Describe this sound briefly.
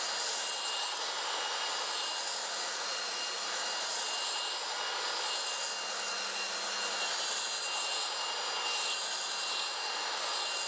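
Skil 3 by 18 inch belt sander with an 80-grit belt running steadily, sanding a scarf bevel into the ends of 4 mm okoume plywood strips. A thin high whine rides over the grinding, and the sound rises and falls slightly as the sander is worked back and forth across the wood.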